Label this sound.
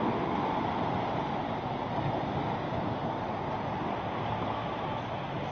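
ocean waves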